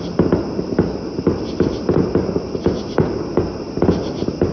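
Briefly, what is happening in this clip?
Fireworks going off in quick, irregular succession.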